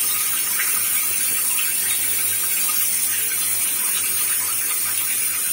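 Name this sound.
room tone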